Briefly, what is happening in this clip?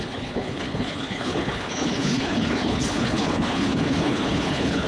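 Passenger train coaches rolling past, their wheels clattering in a rapid rhythm over rail joints and points, with a faint high wheel squeal.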